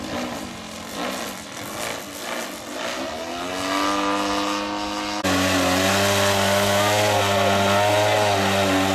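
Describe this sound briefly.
Radio-controlled aerobatic model airplane's motor and propeller in flight. The pitch swings up and down repeatedly as the plane manoeuvres.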